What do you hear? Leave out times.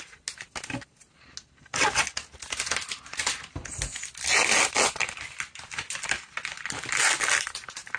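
A Lorcana booster pack's wrapper being torn open and crinkled by hand as the cards are worked out.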